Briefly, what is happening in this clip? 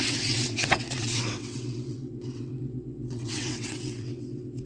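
Book pages being turned and handled: irregular papery rustles and flicks, over a steady low hum.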